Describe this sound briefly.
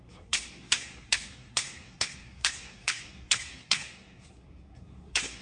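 Bamboo shinai strikes: a child's shinai repeatedly cracking against a shinai held up as a target during basic kendo striking drills.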